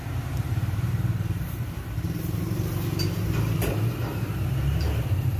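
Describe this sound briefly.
A vehicle engine idling with a steady low rumble.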